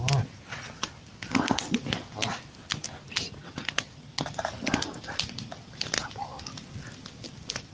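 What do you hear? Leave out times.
Wood campfire crackling, with faint irregular sharp snaps and pops, and a few murmured voices.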